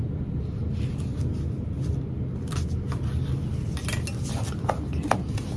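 Small sharp scissors snipping through layers of fabric, a scattering of short crisp clicks at irregular intervals, over a steady low hum.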